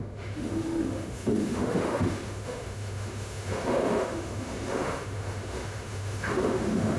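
Water spraying from a hose while a meat bandsaw is washed down: an uneven hiss and splash that swells and fades several times, over a steady low hum. A brief sharp knock comes right at the start.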